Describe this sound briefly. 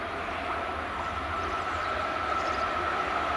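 FS E.656 electric locomotive approaching, growing steadily louder.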